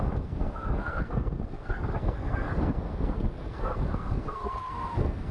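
Wind buffeting an open-backed helmet-mounted GoPro at racing speed, a loud, gusty low rumble throughout. A few thin, high squeaks come through it, the longest near the end.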